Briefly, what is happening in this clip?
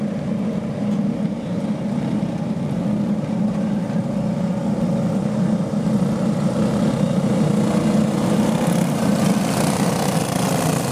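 A pack of racing go-kart engines running hard on a dirt oval, a steady mix of small engines at high revs.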